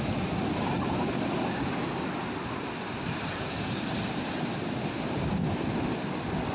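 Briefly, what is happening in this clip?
Rough, wind-driven surf breaking and washing up a sandy beach.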